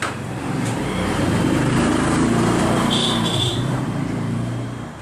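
A motor vehicle passing by, its engine swelling to a peak about one and a half seconds in and then fading away.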